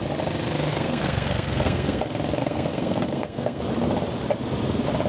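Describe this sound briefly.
Several vintage motorcycle engines running together, sidecar outfits among them, with an uneven popping beat as the bikes pull away one after another close by.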